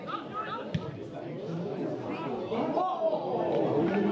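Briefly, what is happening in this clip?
Several people's voices talking and calling out over one another at a football pitch.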